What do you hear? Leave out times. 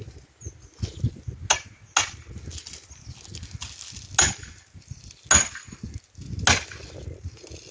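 Firewood being chopped with an axe.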